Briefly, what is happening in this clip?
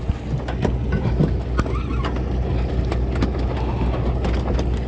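Boat engine running with a steady low hum, with scattered knocks and clicks on top.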